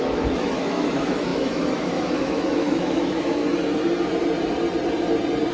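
A steady whirring hum that holds unchanged throughout.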